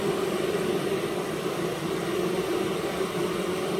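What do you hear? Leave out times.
A honeybee colony humming steadily at the hive entrance: many bees fanning their wings to dry the collected nectar, driving the moisture out of it. A low, even hum with no breaks.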